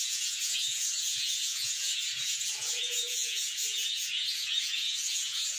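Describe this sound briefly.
A flock of budgerigars chattering and warbling without a break in an aviary, a dense high twitter.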